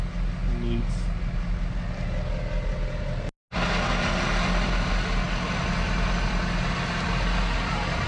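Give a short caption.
A motor vehicle engine running with a steady low rumble.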